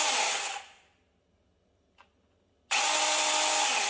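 OSUKA OCMC-6S1 20 V cordless mini chainsaw run with no load in two short bursts, the motor and chain whining at full speed. The first burst winds down with falling pitch about a second in, and the saw starts again about three seconds in.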